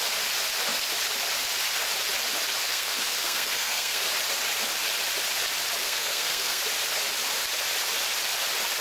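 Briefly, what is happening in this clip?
Waterfall pouring down a rock face and splashing into a rocky pool: a steady, unbroken rush of water.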